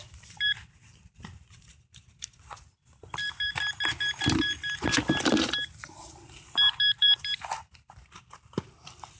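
Nokta pinpointer giving rapid short beeps, about five a second, in two runs with a pause between, signalling buried metal close to its tip in the dug hole. Gloved hands scrape and rustle in soil and grass, loudest in the middle.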